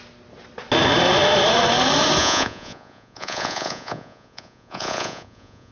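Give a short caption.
Electric drill running in short bursts while boring out a hole for a threaded insert.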